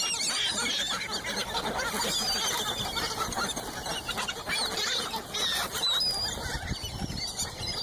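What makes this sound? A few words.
bird flock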